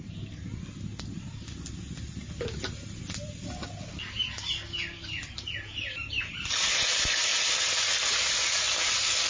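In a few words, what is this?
frying onion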